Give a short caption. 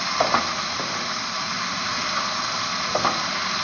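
Shrimp, potato and onion stalks sizzling steadily as they stir-fry in a wok.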